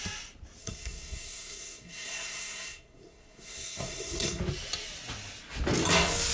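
A knife rasps through a venison steak on a plate in a few drawn strokes. Near the end, a loud sizzle starts as raw venison goes into the hot pan.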